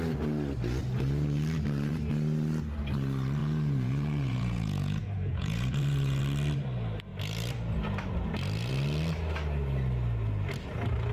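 A modified off-road Mahindra jeep's engine is revving hard under load as it climbs loose dirt. Its pitch rises and falls about once a second as the throttle is worked on and off.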